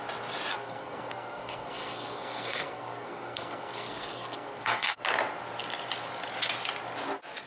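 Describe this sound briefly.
Hand-work on a bench: a pencil scraping and rubbing around a metal lathe faceplate set on a wooden disc, with a few sharp knocks as the faceplate is shifted.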